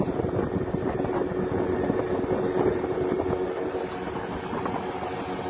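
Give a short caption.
Outboard motor running steadily at speed, driving a small wooden boat across open sea, with wind on the microphone.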